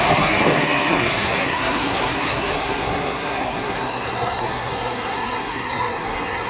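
Track inspection railcar rolling slowly along the platform as it draws to a stop, its running noise steady with a faint low hum and gradually getting quieter.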